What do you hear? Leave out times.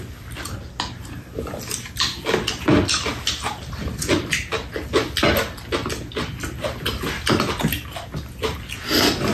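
Eating sounds: chewing and slurping of soup.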